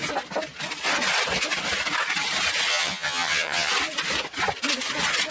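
Cardboard appliance box being pulled and scraped away from a plastic-wrapped refrigerator, with irregular bursts of cardboard scraping and plastic rustling.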